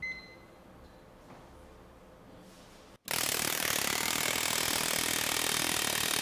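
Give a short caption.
Ingersoll Rand 119MAX long-barrel .401 shank air hammer running flat out at the brand's suggested line pressure, driving against a steel load-cell rig.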